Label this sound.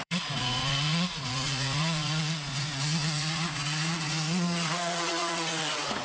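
dirt bike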